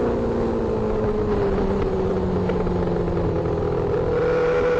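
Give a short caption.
Micro sprint car engine heard from the cockpit, off the throttle after a high steady note, running at lower revs with its pitch slowly sagging.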